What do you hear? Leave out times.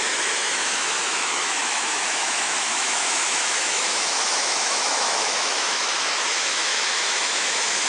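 Small waterfall on a woodland stream running high with spring snowmelt: a steady, loud rush of white water cascading over rock ledges.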